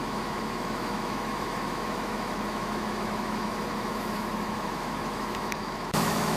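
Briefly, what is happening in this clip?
Steady low station hum.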